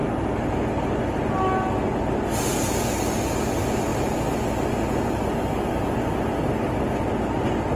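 Diesel-hauled train running on the line: a steady, loud rumble of engine and wheels on the rails. A high hiss joins suddenly about two and a half seconds in and carries on.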